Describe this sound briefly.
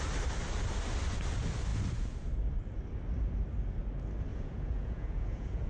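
Wind buffeting an action camera's microphone, a low rumbling noise over open-air ambience.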